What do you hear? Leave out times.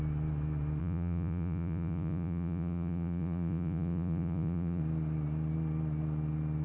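Electric motors and propellers of a multirotor drone, heard through its onboard camera: a steady hum that wavers slightly in pitch.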